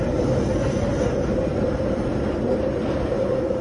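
London Underground Northern line 1995 Stock tube train running through a tunnel, heard from inside the carriage: a steady loud rumble with a steady mid-pitched hum.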